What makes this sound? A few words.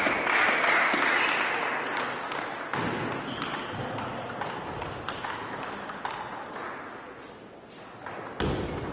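table tennis ball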